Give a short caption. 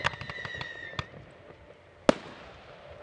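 Fireworks display.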